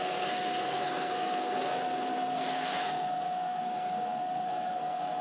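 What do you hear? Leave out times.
Steady hum of shop machinery with one constant whine.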